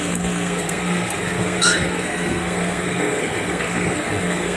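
A cockatiel gives one short, quickly rising chirp about one and a half seconds in, over a steady low hum in the room and a few faint ticks.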